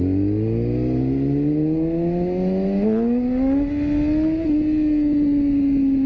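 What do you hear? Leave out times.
BMW S1000RR's inline-four engine pulling hard in one gear.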